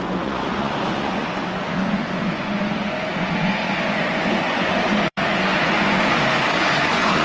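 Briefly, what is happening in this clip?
Road traffic on a street.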